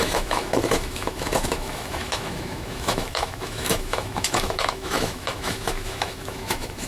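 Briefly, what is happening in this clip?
A Mora Companion knife with a freshly sharpened Scandi edge carving knotty wood: a run of short, irregular crisp cuts and scrapes as shavings peel off.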